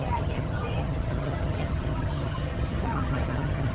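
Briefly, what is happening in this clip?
Outdoor promenade ambience: passers-by talking in the background over a steady hum.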